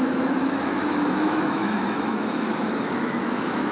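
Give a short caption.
A pack of V8 stock car engines running together, loud and continuous, their pitch rising and falling in slow sweeps as the cars accelerate and lift around the oval.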